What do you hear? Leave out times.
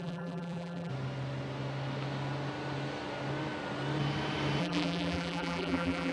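UAZ-469 military jeep's engine approaching on a dirt road, growing louder throughout.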